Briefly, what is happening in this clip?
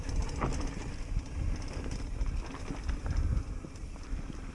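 Commencal Meta Cromoly steel hardtail mountain bike descending a dirt trail: a continuous rumble of tyres rolling over packed dirt and dry leaves, with the bike rattling over bumps.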